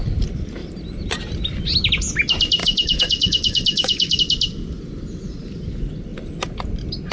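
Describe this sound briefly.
Songbirds singing.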